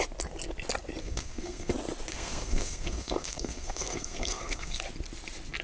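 A person bites into a chili dog in a soft bun and chews it close to the microphone: a bite right at the start, then many small wet mouth clicks.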